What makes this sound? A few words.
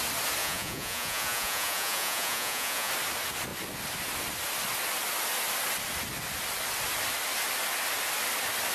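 typhoon wind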